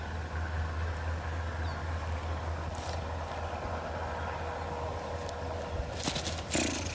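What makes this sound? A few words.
rustling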